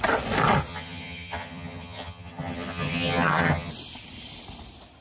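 Two mountain bikes passing close one after the other on a dry dirt trail, their knobby tyres rolling and sliding through loose dirt. The first pass comes about half a second in, and the second, louder one about three and a half seconds in.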